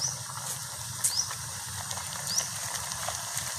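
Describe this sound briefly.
Food cooking in a lidded wok over a crackling wood fire.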